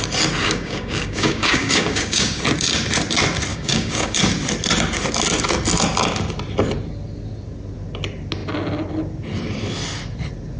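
Paring knife scraping across the rim of a metal mold packed with kinetic sand, slicing off the excess with a gritty, crunching rasp of many quick strokes. The scraping is dense for about the first seven seconds, then turns softer, with a few faint scrapes near the end.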